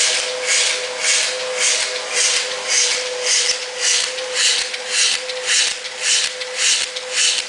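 Capsule rectifier station of a Schaefer Technologies LF-10 semi-automatic capsule filler running while it loads empty capsules into a size 00 filling ring: a regular hissing pulse about twice a second over a steady hum.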